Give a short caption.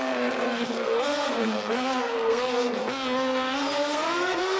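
Open-cockpit sport prototype race car engine revving hard through a cone slalom. Its pitch climbs and drops over and over as the driver accelerates, shifts and lifts between cones.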